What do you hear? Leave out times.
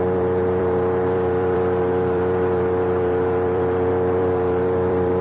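Paramotor engine and propeller running steadily at constant cruise throttle: one unchanging buzzing pitch with no rise or fall.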